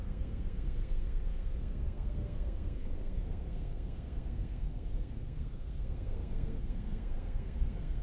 Kidricevo, Slovenia - disused factory resonance
this factory building is slowly being dismantled, but in the meantime a performance group is rehearsing a new theater piece in it. this however is recorded from far, far (hundreds of meters) down one passageway, in the heart of the building, with sounds of the rehearsal, the rest of the factory complex, and the world outside resonating in the air.
Kidričevo, Slovenia, 18 June 2012